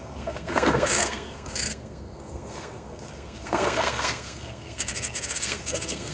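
Large curimba thrashing at the surface of the river as it is brought to a landing net: several splashes, a strong one about a second in, another around four seconds, and a quick run of smaller ones near the end.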